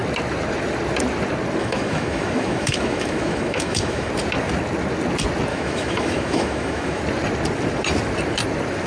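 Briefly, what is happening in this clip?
Steady rushing of a river.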